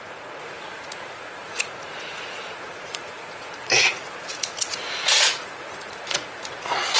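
Fingernails picking at the backing film on a strip of silicone fusion tape: faint scattered clicks, with three short hissing noises about three and a half, five, and six and a half seconds in.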